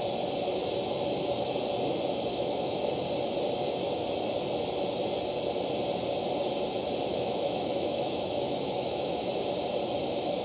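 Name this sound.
loudspeaker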